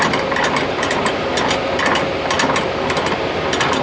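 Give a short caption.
Semi truck engine running with a steady hum.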